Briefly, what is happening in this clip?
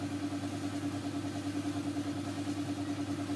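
Piston air compressor running with a steady hum and a fast, even pulsing, supplying the air hose used to inflate a walk-behind tractor's front tyre.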